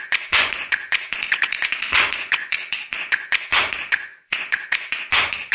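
Rapid, uneven run of sharp clicks and snaps, several a second. It cuts out for a moment a little after four seconds, then carries on.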